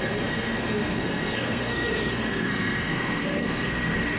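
Steady background noise: an even hiss and hum with a thin, constant high whine, and no distinct handling sounds.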